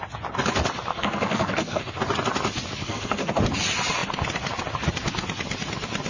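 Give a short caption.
Sustained automatic gunfire, rapid shots running together.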